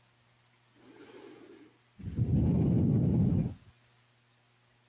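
A person breathes out loudly, close to the microphone, for about a second and a half. A fainter breath comes just before it.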